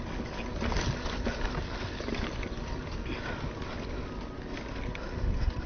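Wind buffeting the microphone with tyre and road noise from a bicycle being ridden: a steady rumbling hiss with a few faint knocks.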